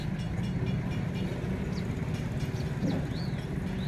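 A steady low engine rumble, with a few short high chirps over it.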